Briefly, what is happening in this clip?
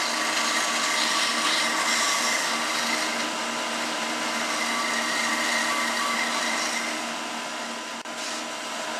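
Wood lathe running steadily, its motor giving a constant hum with a steady whine.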